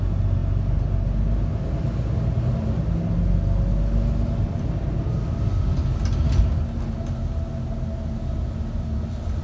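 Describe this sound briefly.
Volvo B9TL double-decker bus heard from inside the lower deck while under way.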